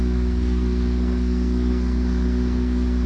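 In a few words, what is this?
boat engine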